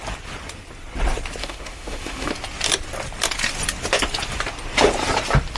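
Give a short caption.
A few scattered sharp clicks and knocks.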